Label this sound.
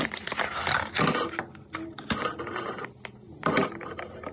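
plastic packaging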